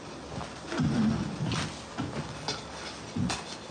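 Scattered knocks and clicks of household items being handled and set down, the loudest a thump about a second in.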